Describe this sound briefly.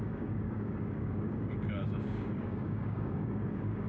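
Steady road and engine noise inside a moving car's cabin at highway speed, a constant low drone.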